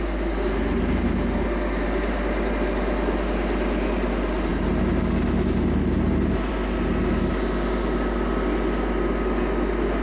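Engine of a TPz Fuchs armoured vehicle, a V8 diesel, running steadily, growing louder twice for a second or two.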